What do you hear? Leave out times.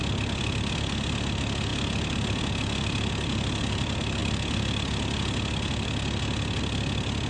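2007 MCI D4500CL coach's Caterpillar C13 ACERT inline-six diesel idling steadily, heard from inside the coach, with a steady high whine over the low drone.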